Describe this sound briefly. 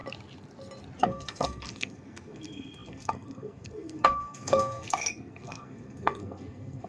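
Wet squishing and slapping of a hand rubbing yogurt marinade into raw chicken pieces in a glass bowl, with irregular knocks and taps against the glass.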